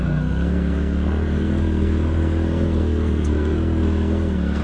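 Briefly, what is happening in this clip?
Engine of a turbocharged Polaris RZR side-by-side, revving up and down as the machine crawls over rough trail.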